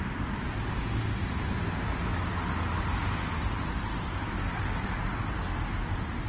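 Steady city street traffic noise, a continuous hum of passing cars that swells a little around the middle.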